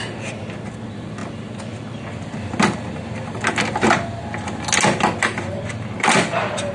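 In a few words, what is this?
printer casing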